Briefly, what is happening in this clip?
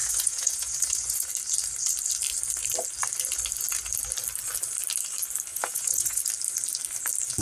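Eggs frying in a pan of bubbling, foaming fat and liquid, sizzling steadily with many small crackles and pops.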